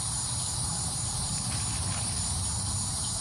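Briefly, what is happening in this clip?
Evening insect chorus: a steady high trill with a fast, even pulse.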